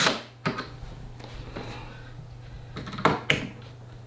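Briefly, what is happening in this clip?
Cordless drill driving a screw into the couch frame.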